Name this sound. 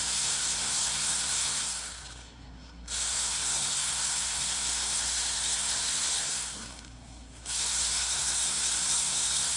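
cordless ratchet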